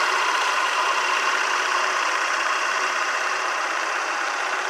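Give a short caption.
Honda Today 50cc scooter's single-cylinder four-stroke engine idling steadily.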